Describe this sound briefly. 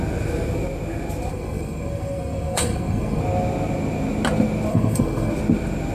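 A few light clicks and taps as an old Nokia-style charger pin is worked into the charging socket of a plastic aerator housing.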